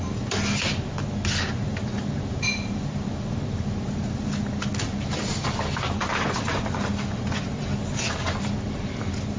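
Trading cards being handled on a table: short rustles and clicks as cards slide against each other, over a steady low hum.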